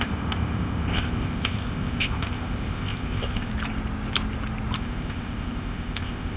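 A man chewing peppered beef jerky: faint, scattered mouth and teeth clicks, with a few sharper ones, over a steady low hum.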